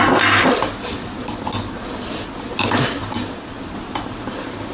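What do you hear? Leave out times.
Screwdriver working the screws of an aluminium motorcycle carburettor while it is taken apart.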